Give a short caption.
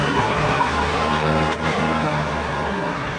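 Street traffic passing, cars going by in swelling and fading waves.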